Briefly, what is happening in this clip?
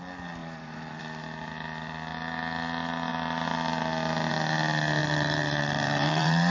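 DLE 55cc single-cylinder two-stroke petrol engine of a 2.2 m Sbach 342 radio-controlled aerobatic model plane in flight, its note rising and falling with the throttle.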